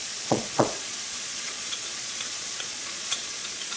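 Pancake batter sizzling steadily in a hot, oil-sprayed non-stick frying pan, with scattered small pops and ticks. Two short falling chirps sound a little after half a second in.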